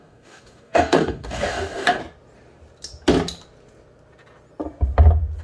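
Hard plastic knocks and scraping as a battery pack of cylindrical LiFePO4 cells in plastic cell holders is lowered and pressed into a plastic enclosure box. Several separate clunks, the first about half a second in, with short scrapes between them and quiet gaps.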